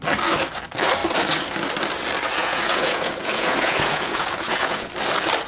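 Latex twisting balloons rubbing against each other and against the hands, a steady dense friction noise, as a black 260 balloon is wrapped around pinch twists to form a wheel.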